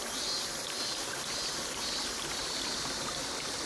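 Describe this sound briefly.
Small forest waterfall spilling steadily into a pool, with cicadas calling over it in rapidly pulsing high trills that come and go.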